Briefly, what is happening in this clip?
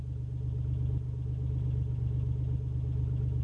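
A 1998 Chevrolet Lumina's 3.1-litre V6 running at a steady idle through an open exhaust, with the stock exhaust system removed.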